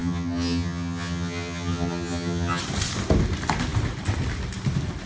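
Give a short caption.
Hoofbeats of a horse cantering on sand arena footing, an uneven series of dull thuds with a few sharper knocks.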